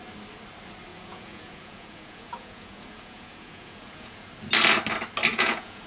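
Metal tweezers clicking faintly against a phone's metal frame and small parts, then a loud clattering rattle in two short bursts near the end as the metal frame and tools are handled on the repair mat.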